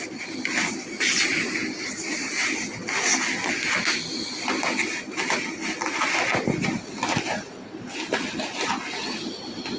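Cloth rustling and scratching as a kitten wrestles and paws inside it: irregular scrapes and small clicks, with one sharp click about three and a half seconds in.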